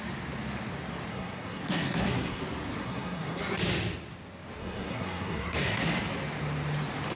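Kicks and punches smacking into Thai pads during Muay Thai pad work: four sharp strikes about two seconds apart, some landing as quick doubles.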